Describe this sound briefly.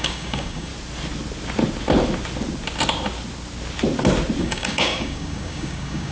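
Irregular small metallic clicks and ticks of an Allen key and a small wrench working on stainless steel screws and nuts, tightening a bracket and back plate.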